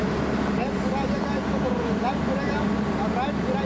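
Diesel engine of a Hyundai 210 crawler excavator running steadily with a low, even drone.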